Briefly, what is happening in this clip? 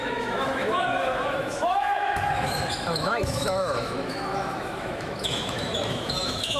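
A volleyball being struck and bouncing on a hardwood gym floor, repeated sharp hits that echo through a large hall, over the constant indistinct voices of players and spectators.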